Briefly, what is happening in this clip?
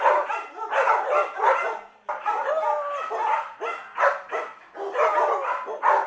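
Dog barking and yapping almost without pause.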